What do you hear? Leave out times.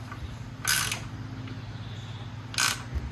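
Hand ratchet and socket tightening the hex-head bolt of an engine's upper timing chain guide.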